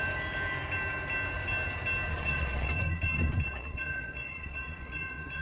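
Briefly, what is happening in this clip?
Railroad grade-crossing bell ringing steadily while the crossing is activated.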